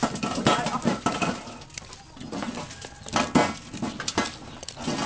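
Blocks of dry instant noodles clinking against a stainless steel tray and crunching as they are picked up and dropped into a pan of hot liquid: a string of irregular sharp clicks and clatters.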